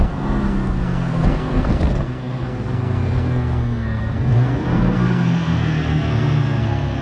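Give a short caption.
A boat's outboard motor running at a steady high speed.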